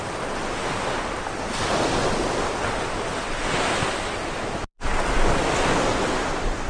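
Gulf surf breaking and washing up the beach, with wind on the microphone; the sound swells and falls with the waves and drops out for an instant about four and a half seconds in.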